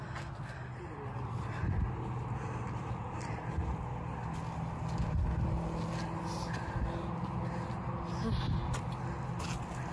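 Footsteps scuffing over sandstone and dirt on a hiking trail, with a few low thuds about two, five and nine seconds in, over a steady low hum.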